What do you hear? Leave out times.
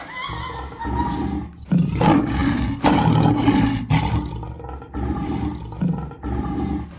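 Monster roars from a terror-dog creature.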